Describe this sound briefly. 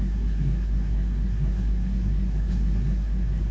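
Steady low mechanical hum, like a motor or engine running at constant speed, with a few faint clicks.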